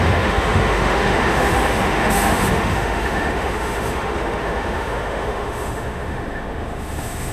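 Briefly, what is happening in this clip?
Scania R440 truck's 13-litre inline-six diesel running at idle.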